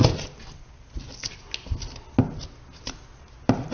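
A chisel scraping and chipping hardened black mirror mastic and torn paper off a drywall wall, in short, irregular scrapes and knocks that come thickest at the start and near the end.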